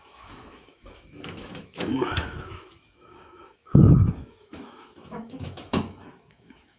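Hard plastic knocks and clicks as a washing machine's lower front panel is handled and its spring clips and poppers are worked loose, with one heavy thump about four seconds in.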